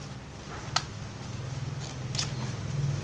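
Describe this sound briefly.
A plastic tool case and a cordless impact driver being handled.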